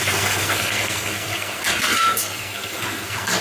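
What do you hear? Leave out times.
Cauliflower deep-frying in a pot of hot oil, a steady sizzle.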